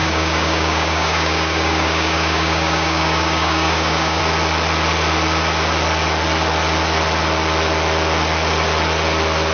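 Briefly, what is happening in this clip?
Cessna 172P's four-cylinder Lycoming engine and propeller in flight after takeoff, a steady drone mixed with rushing wind noise, unchanging throughout.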